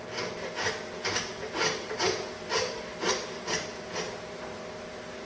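Rhythmic rasping strokes, about two a second, over a steady hum. They stop for a couple of seconds near the end.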